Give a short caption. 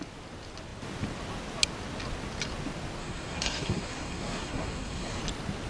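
Low rumble of wind on the microphone and water against a kayak, with an anchor rope and float being handled.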